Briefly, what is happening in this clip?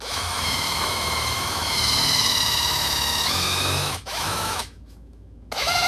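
Electric drill running in three bursts.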